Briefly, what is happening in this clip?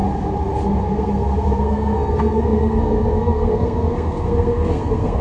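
SkyTrain metro car running along the guideway on its linear induction motors: a steady low rumble with propulsion whines that slide up and down in pitch as the train changes speed, and a few light clicks.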